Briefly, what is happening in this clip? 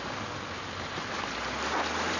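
Nissan Evalia van's engine revving in surges while its tyres spin on snow and black ice without grip, a loud hissing rush of slush and ice under the wheels.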